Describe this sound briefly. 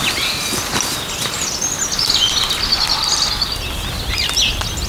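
Woodland songbirds chirping and trilling, several overlapping high calls.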